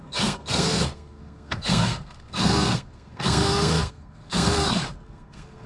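Cordless drill spinning a RIDGID FlexShaft drain-cleaning cable in about six short trigger bursts, each winding up and back down in pitch. The cable is packed with debris and jammed in its sheath.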